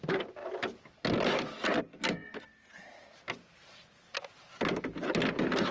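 Hard plastic knocks and clicks as Greenworks 80V battery packs are handled and slotted into the snowblower's battery compartment. They come in several clusters, with a quieter spell about midway.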